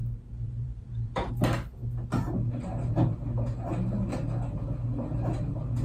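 A few light clicks and taps at a computerized sewing machine as the stitch is selected on its touchscreen and the fabric is set under the needle, over a low steady hum.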